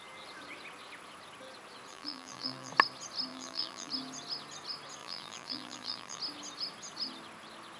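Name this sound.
bird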